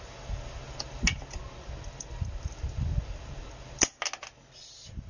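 A scraper blade working under a small 3D print on an acrylic print bed: low scraping and handling with a few sharp clicks, then a loud sharp snap about four seconds in as the print pops free of the bed.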